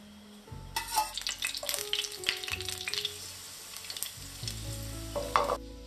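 Minced garlic sizzling and crackling in oil in a frying pan as garlic oil is made over low heat. It starts about half a second in and cuts off about five and a half seconds in.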